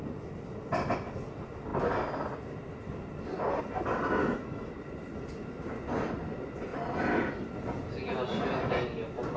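Running noise inside a JR East Shin'etsu Line train car: a steady rumble of wheels on rail with some clatter. Voices are heard over it every second or so.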